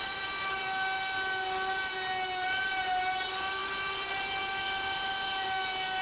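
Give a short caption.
Router spindle on a CNC Shark machine running at speed while its straight bit mills a pocket in a wood board: a steady whine whose pitch wavers slightly.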